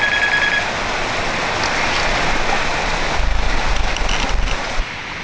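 Steady wind hiss on the microphone, with heavier low buffeting in the second half. Near the start, a brief fast ratcheting that fits a fishing reel's drag giving line to a hooked fish.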